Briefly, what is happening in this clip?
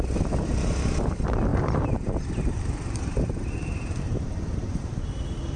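Car driving slowly, heard from inside: a steady low rumble of engine and tyres.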